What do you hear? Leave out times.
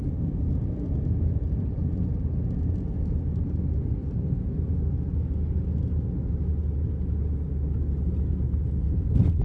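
Car driving along a road, heard from inside the cabin: a steady low rumble of engine and tyre noise.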